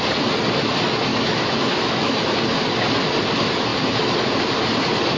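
A Heidelberg single-colour sheet-fed offset printing press running, its rollers and cylinders turning with a loud, steady mechanical noise that does not change.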